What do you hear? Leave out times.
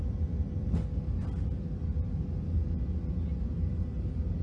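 Boeing 737 cabin noise during a fast runway roll: a steady rumble of jet engines and wheels on the runway.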